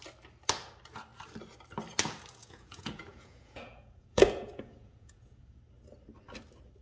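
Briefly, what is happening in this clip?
An old 1970s metal-cased flashlight being handled and taken apart: scattered sharp knocks and clunks, with quieter rattling and scraping between them.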